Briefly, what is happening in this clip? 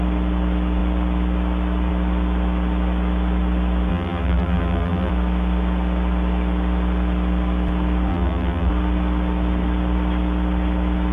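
Steady electrical mains hum with a faint hiss in a security camera's audio, brought out because the recording's sound was turned up.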